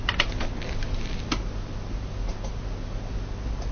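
Pioneer CT-P720WR cassette deck's transport buttons and tape mechanism giving a few faint, scattered clicks as playback engages on its newly replaced drive belts.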